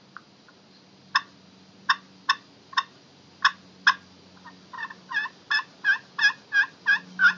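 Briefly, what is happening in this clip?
Two Faced Loudmouth slate-over-aluminum pot turkey call played with a striker.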